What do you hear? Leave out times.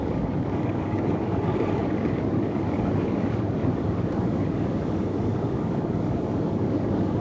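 Miniature ride train running steadily along its track with a low rumble and hum.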